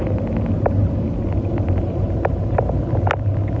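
Steady low road and engine rumble inside a moving car's cabin, with a few short faint clicks.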